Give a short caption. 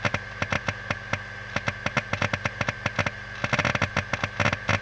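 LaCie 500GB 3.5-inch external hard disk clicking and crackling rapidly and irregularly during a large data copy, the read/write heads seeking, over a steady high whine. The noise is like fire crackers.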